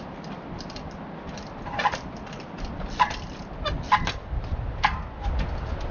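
Trials bike hopping across rock boulders: about five sharp knocks and clacks as its tyres and rims land on the stone, over a low rumble of wind on the microphone that grows stronger about halfway through.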